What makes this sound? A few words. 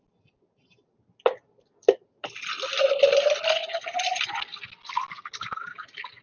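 pouring water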